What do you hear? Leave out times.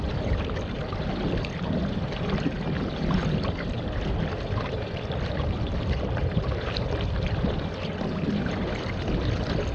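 Water splashing and gurgling steadily as a pedal-powered waterbike moves through the water, with a low rumble underneath.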